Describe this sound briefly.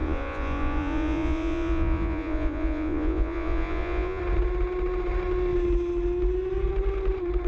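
Superbike engine at high revs, heard onboard, accelerating hard through the gears.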